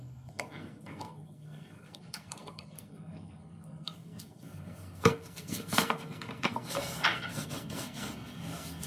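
Clicks, knocks and clatter of a clamp and an unpowered trim router being handled and fitted on a metal-topped table. One sharp knock comes about five seconds in, followed by a busier run of rattles.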